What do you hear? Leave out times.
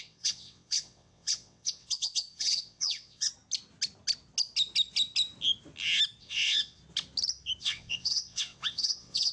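Long-tailed shrike singing in its rapid 'ngetet' style.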